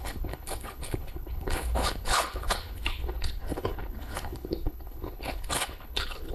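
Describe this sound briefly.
Close-miked eating: a person chewing and sucking on pieces of stewed chicken from a soup, with many quick, irregular wet smacks and clicks of the mouth.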